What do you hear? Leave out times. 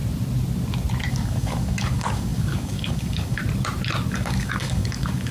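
Scottish Terrier eating dry kibble from a bowl.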